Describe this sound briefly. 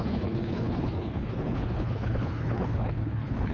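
Motorcycle engine running under heavy wind rush on the microphone, its note rising and falling with throttle and gear changes through the bends.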